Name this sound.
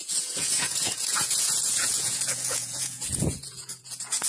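dog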